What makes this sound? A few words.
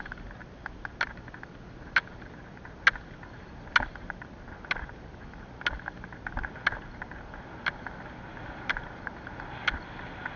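ski poles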